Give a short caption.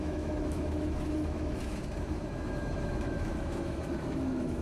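Scania OmniCity bus with a broken differential driving along: the differential's whine rises and falls in pitch with road speed over the low rumble of the Scania DC9 diesel engine.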